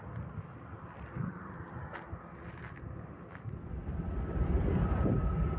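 Outdoor noise of wind and faint traffic beside a highway, then, about three and a half seconds in, the louder low rumble of a car driving at speed on the highway, heard from inside the cabin. A faint steady high tone sounds near the end.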